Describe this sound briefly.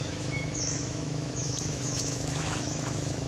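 High-pitched animal chirps.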